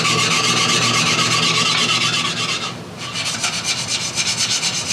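Usuba knife blade ground back and forth on a wet, convex-surfaced whetstone: a gritty rasping in quick, even strokes. It stops briefly about three seconds in, then resumes.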